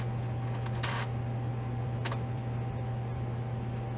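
A few soft clicks and a brief scrape as wooden hold-down clamps, their bolts and star knobs are handled on the CNC router's MDF bed: one click at the start, the scrape about a second in, another click a little after two seconds. A steady low hum underlies it.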